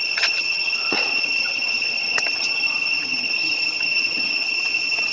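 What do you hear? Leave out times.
Steady insect chorus.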